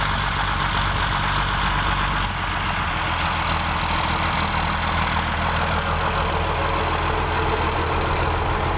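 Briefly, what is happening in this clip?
Ford County 1184 TW tractor's six-cylinder diesel engine running steadily under load while pulling a six-furrow Kverneland plough through the soil.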